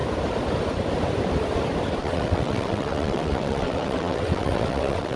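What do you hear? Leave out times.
Fast white-water rapids of the Waikato River rushing through the Huka Falls gorge.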